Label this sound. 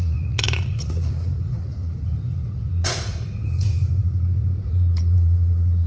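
oil pouring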